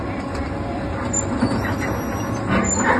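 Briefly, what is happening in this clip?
Kobelco hydraulic excavator's diesel engine running as the machine crawls down a steep bank onto a gravel road, its steel tracks squealing and clanking.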